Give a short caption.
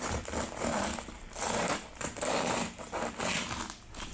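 Serrated bread knife sawing through the crisp crust of a pizza alla pala, with irregular crackling and crunching that comes in runs with brief lulls. The crunch shows that the crust, soft after two days in the fridge, has turned crisp again after reheating on a baking stone.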